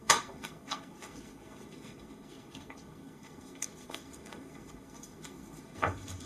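A few faint, sharp clicks and light knocks over a low, steady room hum, the loudest a single click about a third of a second in and another click with a dull knock around six seconds in.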